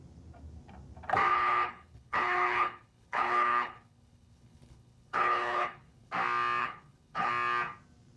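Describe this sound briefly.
Mechanical fire alarm horns sounding the temporal-three evacuation pattern.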